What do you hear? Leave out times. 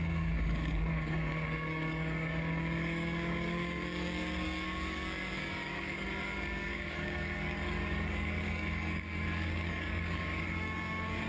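Vintage race car's engine heard from the open cockpit at racing speed, its pitch rising and falling with the throttle.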